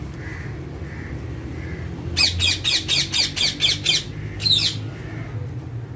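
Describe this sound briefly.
Parakeets squawking.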